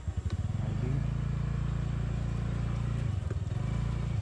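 TVS Ntorq 125 scooter's single-cylinder engine pulling away from a standstill. The note is uneven for the first second, then runs steady, and dips briefly a little over three seconds in before picking up again.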